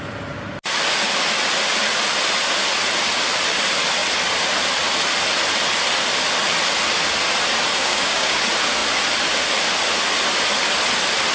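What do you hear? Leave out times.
Small cascading woodland waterfall, a steady even rush of water tumbling over rocks.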